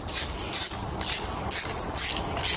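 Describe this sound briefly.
Ratchet wrench with a T47 Torx bit clicking as it runs down the bolt holding a diesel injector.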